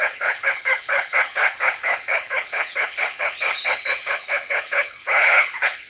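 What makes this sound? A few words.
chicken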